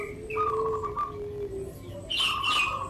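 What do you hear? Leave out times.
Zebra doves (perkutut) cooing in repeated rolling, stuttering phrases that overlap one another.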